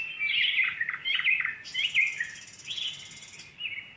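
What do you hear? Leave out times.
Small songbirds singing in quick, high chirps and trills, one phrase after another with short pauses between.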